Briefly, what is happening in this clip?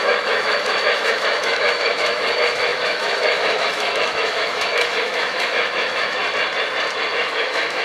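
Model 2-8-2 steam locomotive running with a train of freight cars: a steady, rhythmic running sound that slowly grows fainter.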